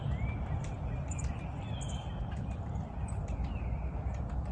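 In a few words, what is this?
crow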